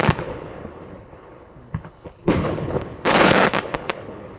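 Consumer compound fireworks cake firing: a crackle from the previous shell fades at first, then a dull launch thump about two seconds in, a sharp burst bang half a second later, and a dense crackle of the stars that dies away near the end.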